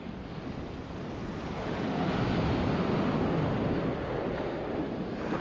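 Surf breaking and washing in at the water's edge, with wind buffeting the microphone; the rush of water swells about two seconds in.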